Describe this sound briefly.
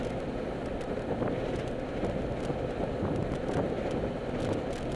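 Road and engine noise inside a moving car's cabin: a steady rumble with scattered small clicks and rattles.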